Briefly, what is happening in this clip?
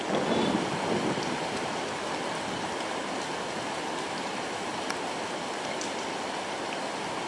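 Steady rush of river water flowing past the piers of a vented dam.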